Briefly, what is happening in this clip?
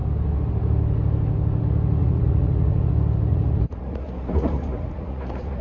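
Diesel railcar on the move.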